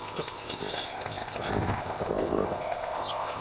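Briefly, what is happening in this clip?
Open-air ambience.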